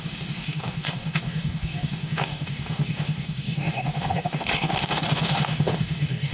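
A small engine running steadily with a rapid low pulse, with scattered clicks and knocks over it.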